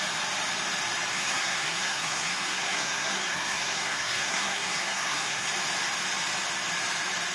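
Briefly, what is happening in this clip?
Loud, steady candy-factory machinery noise.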